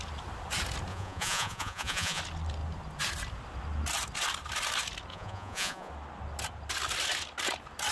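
Steel shovel blade scraping across concrete and river rock stones clattering as they are scooped and pushed onto landscape fabric, in a run of irregular strokes.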